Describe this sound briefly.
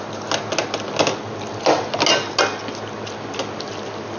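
A metal utensil clinking and scraping against a wok as a beef stir-fry in sauce is stirred: a handful of sharp, irregular clicks over a faint steady hiss.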